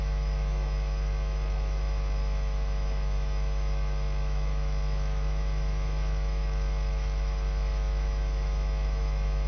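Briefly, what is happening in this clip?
Steady electrical mains hum with a buzzing row of overtones, unchanging throughout.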